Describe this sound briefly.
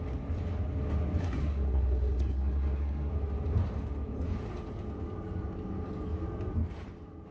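Inside a moving city bus: the engine rumbles with a steady whine while the bus rolls slowly along the street, with an occasional knock from the body.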